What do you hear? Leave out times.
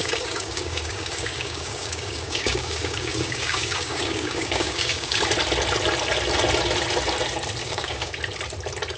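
Tap water running into a plastic basin in a steel sink, splashing as hands rinse smartphones under the stream.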